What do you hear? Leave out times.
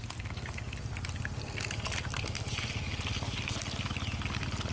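Whole frogs deep-frying in hot oil in a pan over a wood fire.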